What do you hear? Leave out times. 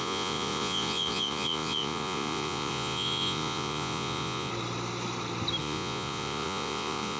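Kubota M6040SU tractor's diesel engine running steadily under load as it drives a rotary tiller through mud, its pitch wavering slightly and the sound slowly fading as the tractor moves away.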